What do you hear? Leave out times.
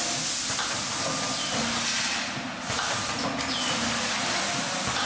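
Steady, loud hissing noise with faint voices in the background.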